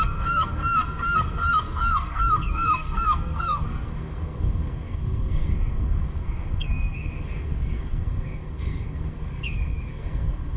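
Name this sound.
geese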